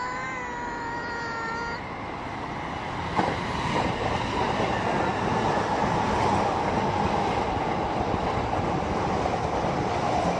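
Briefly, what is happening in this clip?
A JR electric multiple-unit passenger train rolls past close below, with dense wheel-on-rail rumble, rail-joint clatter and a whine that slowly falls in pitch.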